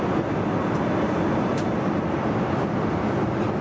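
Steady cabin noise inside a jet airliner in flight: the even rush of engines and airflow, with no changes.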